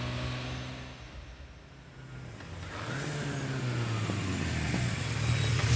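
Motor vehicle engines running and revving. The sound swells about two and a half seconds in and is loudest near the end.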